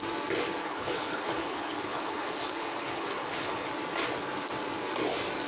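Pav bhaji sizzling steadily in a metal pan on the stove, with a metal spoon stirring it and scraping against the pan a few times: near the start, about four seconds in and twice near the end.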